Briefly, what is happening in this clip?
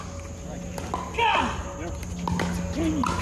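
Outdoor warning siren sounding one steady tone.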